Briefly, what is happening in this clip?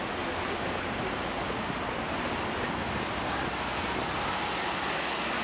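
City buses passing close by in street traffic.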